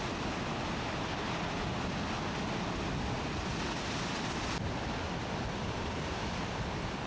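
Ocean surf breaking, a steady wash of noise, with wind buffeting the microphone. A brighter hiss builds in the middle and cuts off suddenly a little past halfway.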